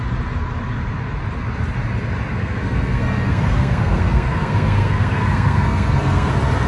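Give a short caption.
Freeway traffic.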